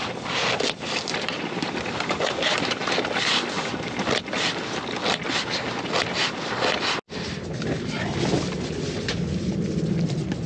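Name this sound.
knife chopping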